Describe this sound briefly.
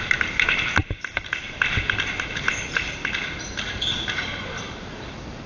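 Basketball game on a gym floor: the ball bounces.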